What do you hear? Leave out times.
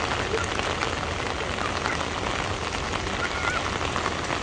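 Heavy rain falling and striking hard surfaces, a dense, steady hiss of countless drop hits.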